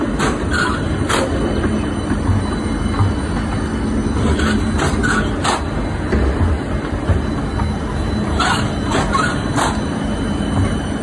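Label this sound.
tram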